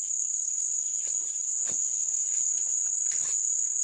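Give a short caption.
Insects droning steadily at a high pitch.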